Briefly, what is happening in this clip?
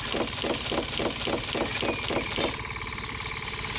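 Small motor driving a miniature belt-driven rice-hulling machine, running with a steady hum.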